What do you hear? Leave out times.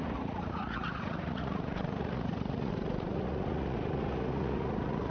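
Go-kart heard from on board, its engine running hard at racing speed with heavy rumble on the camera mic. Short tyre squeals come a few times as it takes corners.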